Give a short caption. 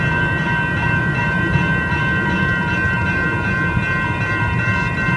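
Railroad grade-crossing warning bells ringing steadily over the low rumble of a slow-moving Union Pacific freight train.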